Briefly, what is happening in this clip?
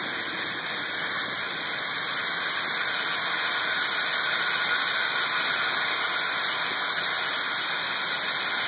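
Semi-truck diesel engine idling, with a few metallic knocks.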